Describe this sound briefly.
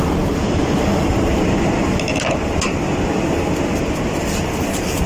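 A chef's knife cutting through a skinned catfish on a bamboo cutting board makes a few short clicks and scrapes.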